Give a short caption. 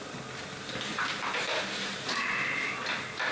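Light clicks and knocks of a hot sauce squeeze bottle and a metal teaspoon being handled on a table as thick sauce is squeezed onto the spoon.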